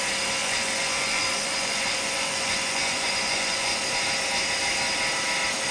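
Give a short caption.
Circular saw cutting through a sheet of MDF, its motor running steadily under load, with a shop vacuum hooked to the saw's dust port running throughout.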